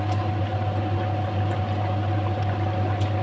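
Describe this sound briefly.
Steady low motor hum with a thin steady whine over it. A wooden spoon stirs rice into a pot of stew.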